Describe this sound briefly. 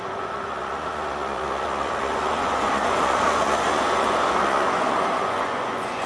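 Class 43 HST diesel power car, with its MTU 16V4000 engine, pulling away from a station.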